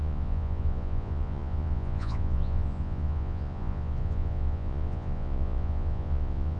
brittle pier, Melje, river Drava areas, Maribor - still water
feet, trying to stay in deeply cold water, strong traffic noise all around, birds, kingfisher among others, southwesterly winds through tree crowns
Maribor, Slovenia